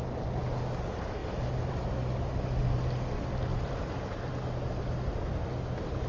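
Wind rushing over the microphone with a steady low hum underneath from a cruise ship under way; the hum swells and fades a few times.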